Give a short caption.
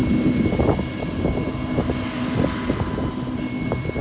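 Motorboat engines droning as speedboats run across open water.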